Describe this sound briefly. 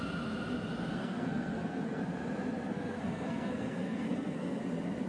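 JR West 683 series nine-car electric express train pulling away and accelerating past.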